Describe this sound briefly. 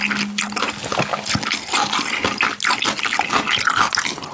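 Close-up eating sounds of tomato malatang: corn noodles and rice noodles slurped and chewed, with wet smacking and clicking of the mouth.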